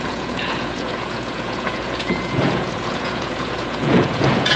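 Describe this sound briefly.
Pakbet vegetables simmering in an aluminium pot, a steady bubbling hiss, while a metal ladle stirs them with scattered short scrapes and knocks against the pot.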